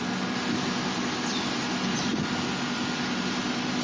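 Steady vehicle engine and road noise: an even hiss over a low hum, holding one level.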